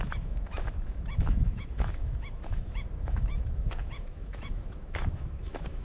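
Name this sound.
footsteps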